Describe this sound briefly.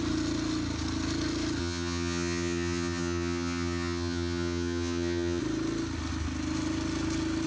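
Yamaha PW50 mini motorcycle's small two-stroke single-cylinder engine running steadily as it is ridden, with a few brief dips as the throttle eases and a slight rise in pitch later on.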